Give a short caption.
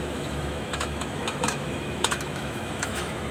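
Irregular light clicks and knocks from a tractor propeller shaft and its coupling being handled, over a steady background hum.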